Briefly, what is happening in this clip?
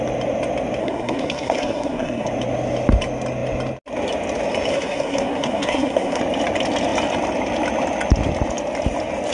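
Chips deep-frying in hot oil in a steel pot on a gas canister stove.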